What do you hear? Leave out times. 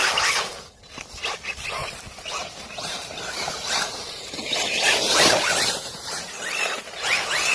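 Electric radio-controlled rally car driving on wet dirt, in uneven bursts: tyres scrabbling over the dirt with the motor whine rising and falling as the throttle comes on and off.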